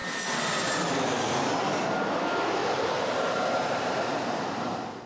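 Loud rushing roar of aircraft engine noise, starting suddenly and fading away near the end.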